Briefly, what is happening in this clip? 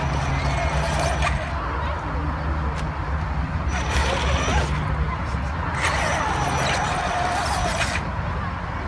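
Traxxas Summit RC crawler driven by a Tekin RX-8 Gen2 speed controller and 1900kv brushless motor, crawling slowly over rocks. A thin high electric whine comes and goes with the throttle.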